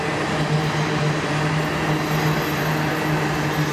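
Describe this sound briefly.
Empty coal train's hopper cars rolling steadily past on the rails: a continuous, even rumble of wheels on track.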